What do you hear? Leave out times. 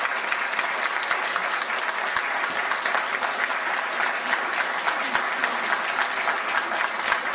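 An audience applauding: many hands clapping in a dense, steady patter that starts abruptly.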